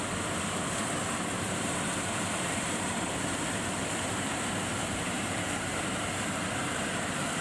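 FMWorld WD102 Pro rice combine harvester running at speed while cutting rice: a loud, steady drone of its engine and harvesting machinery.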